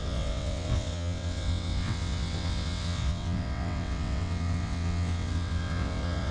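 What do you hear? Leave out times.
Hot-air plastic welding gun running, its blower giving a steady rushing hiss with a low rumble, heating the plastic at a crack in a kayak hull.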